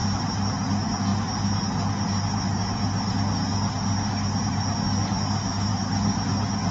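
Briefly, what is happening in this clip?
Steady background hum with a constant high-pitched whine over it, unchanging throughout, with no distinct knocks or movements standing out.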